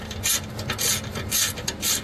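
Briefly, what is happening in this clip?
Quarter-inch-drive hand ratchet with a swivel 8 mm socket clicking as it runs down transmission oil pan bolts.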